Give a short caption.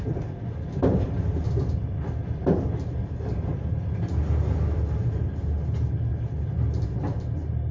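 Trains running side by side, heard from inside a passenger carriage: a steady low rumble of wheels on rails, with many short wheel clicks over rail joints and two sharper knocks near the two-thirds mark.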